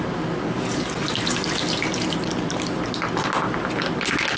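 Icy dongchimi broth pouring from a pouch onto noodles in a ceramic bowl. It starts trickling and splashing about a second in, with a few sharper, louder splashes near the end.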